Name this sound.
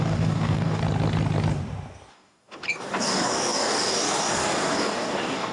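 car engine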